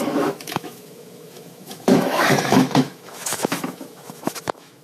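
Handling noise from a plastic storage tub being moved about: rustling at first, a burst of scraping about two seconds in, then a few short sharp plastic clicks and knocks.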